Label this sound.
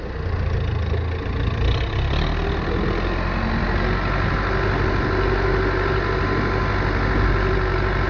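backhoe engine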